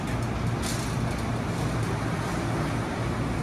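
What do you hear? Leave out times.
Steady machinery hum and rushing air of a large warehouse store, with a few sharp clicks and rattles from a shopping cart being pushed.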